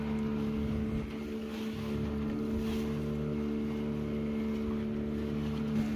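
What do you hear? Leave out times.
Motorboat engine running at a steady speed, a constant hum with a rumble that swells and fades, with wind on the microphone.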